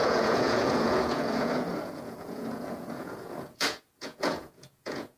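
A rushing noise that fades away over about three seconds. It is followed by a few sharp clicks and knocks of plastic and die-cast toy monster trucks being handled and set in place.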